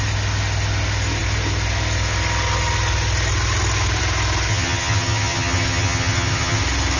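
1969 Dodge A100 van's 318 V8 idling steadily while it warms up after a cold start, with a little lifter noise.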